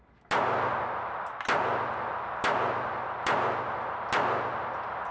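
Five shots from a Taurus PT738 TCP .380 ACP pocket pistol, fired about a second apart, each ringing out in the long echo of an indoor range.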